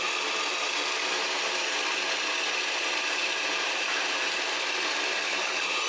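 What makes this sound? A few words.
pet dryer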